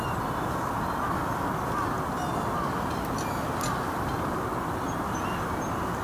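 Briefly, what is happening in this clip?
Steady low outdoor rumble with no distinct engine note.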